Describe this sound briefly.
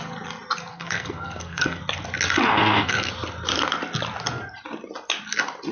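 Close-up eating sounds: chewing and biting into chunks of stewed carrot, corn and shellfish.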